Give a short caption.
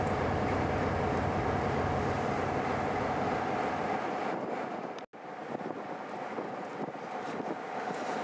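Class 47 diesel locomotive running steadily at idle, waiting to move off.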